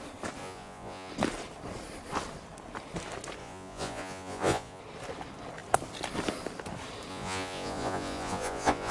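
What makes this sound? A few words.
footsteps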